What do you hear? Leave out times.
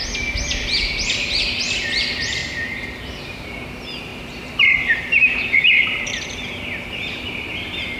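Small birds chirping and twittering.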